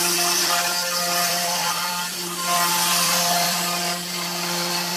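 Genmitsu 4040 Pro CNC router cutting 3 mm plywood under program control: a steady spindle hum with a rushing cutting noise, under whining tones that change and break off every second or so as the machine moves along the cut.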